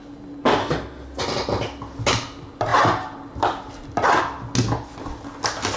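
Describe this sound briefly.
Plastic shrink wrap and a foil trading-card pack wrapper being crinkled and torn open, with irregular crackles, rips and light knocks of the card box being handled.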